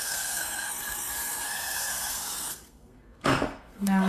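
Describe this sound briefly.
A handheld hair dryer is switched on with a click and spins up.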